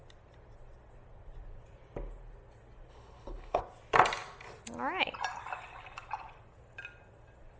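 Paintbrush knocking and clinking against a glass rinse-water jar: a few sharp knocks, loudest about halfway through, then a short ringing glass clink near the end.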